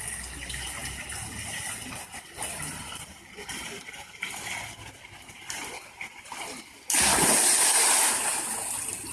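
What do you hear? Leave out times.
Water splashing and sloshing in a swimming pool.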